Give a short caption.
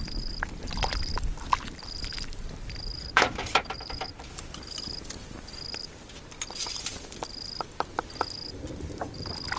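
Food-preparation handling sounds: scattered knocks and clicks of utensils and cookware.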